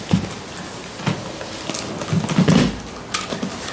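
Camel-hide straps of a tabla being hauled tight by hand: scattered creaks, rubs and soft knocks from the straps and drum shell, loudest in a cluster a little under three seconds in.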